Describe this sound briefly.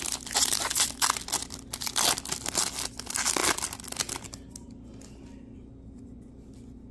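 Wrapper of a 2022 Topps Chrome Platinum baseball card pack crinkling as it is torn open by hand.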